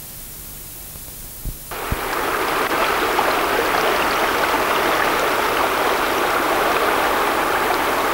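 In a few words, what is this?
motor, water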